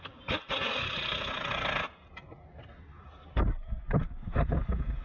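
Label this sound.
air tool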